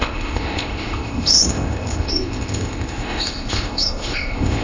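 A young white canary chick giving several short, high begging peeps while it is hand-fed from a syringe.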